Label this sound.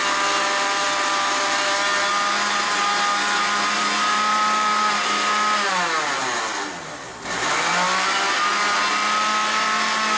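blender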